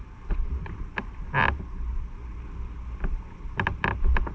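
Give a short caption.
Low rumble of a motorcycle on the move, picked up by a bike-mounted camera, with frequent sharp clicks and knocks. A handful of the knocks are loud.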